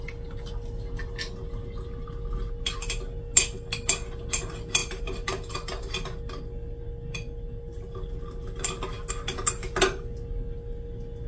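Light clinks and taps of kitchenware while hot water is poured from a stainless steel kettle into a pour-over coffee dripper on a mug. The clinks come in two clusters, the second ending about nine and a half seconds in, over a steady faint hum.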